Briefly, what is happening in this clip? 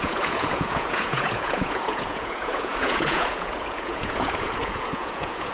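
Mountain bike riding through a shallow stony creek: water rushing and splashing around the wheels, with scattered knocks and rattles as the tyres hit rocks.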